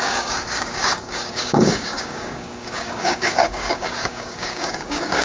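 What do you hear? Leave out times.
Scissors cutting through a folded stack of paper towel, with the paper rustling as it is handled.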